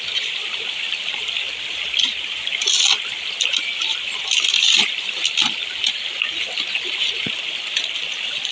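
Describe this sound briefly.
Shallow stream trickling steadily over rocks.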